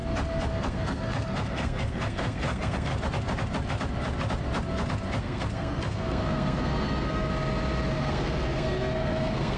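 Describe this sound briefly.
A military vehicle's engine runs loudly under load.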